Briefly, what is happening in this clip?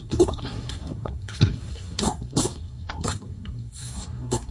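A person drinking cold water through the spout of a plastic water bottle: a run of wet mouth clicks, sips and swallows.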